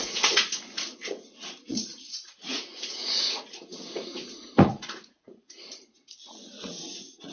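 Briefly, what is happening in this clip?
Bulldog-type dogs breathing and sniffing noisily close by, in short irregular bouts.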